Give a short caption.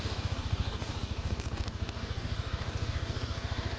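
Single-cylinder adventure motorcycle engine running under way, its firing pulses steady and even.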